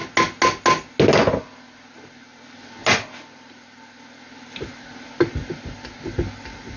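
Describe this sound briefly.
Mallet tapping on the alloy cover of a Zündapp KS600 gearbox casing to work it loose: a few single knocks.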